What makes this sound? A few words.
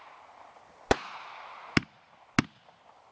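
firework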